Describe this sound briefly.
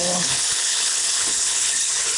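Cubes of meat frying in hot oil in a cast-iron kazan, a loud steady sizzle, stirred with a long metal slotted spoon that scrapes against the pot now and then.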